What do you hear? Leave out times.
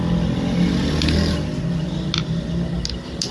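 Light, irregular metal taps and clinks as a hammer strikes a thin metal rod on a stone anvil, over a steady low rumble.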